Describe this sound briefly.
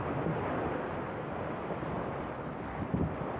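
Wind buffeting the microphone over water rushing and spraying along the hull of a Laser 2 dinghy sailing at about ten knots.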